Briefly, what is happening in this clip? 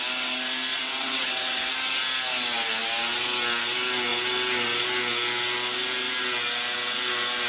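Handheld electric disc cutter running continuously as it is pushed through a 4 mm GRC fibre-cement board, with a steady whine over a gritty hiss. The motor's pitch wavers under load and dips and recovers a few times as the disc bites into the cut.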